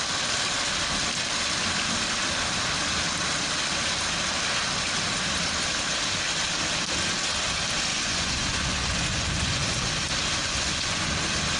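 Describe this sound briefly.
Steady rain falling, a dense even hiss with scattered drop ticks, during a thunderstorm. Low rumbles of distant thunder swell up a few times.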